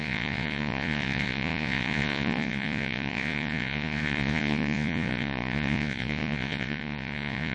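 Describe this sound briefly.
Coaches of a long passenger train running past at speed close by: a loud, steady rush of steel wheels on rail.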